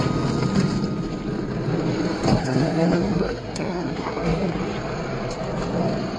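RC scale crawler's electric motor and drivetrain running as it climbs over rocks, with tyres scrabbling and a few sharp clacks of stone.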